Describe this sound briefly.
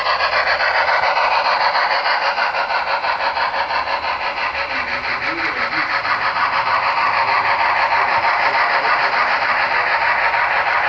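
HO-scale model train running along the track.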